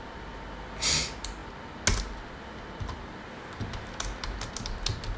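Computer keyboard typing, faint: a single sharp keystroke about one and a half seconds in, then a quick run of light key clicks in the second half. A brief breathy hiss comes about half a second in.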